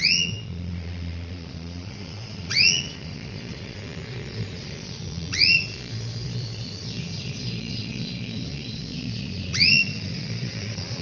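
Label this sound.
canary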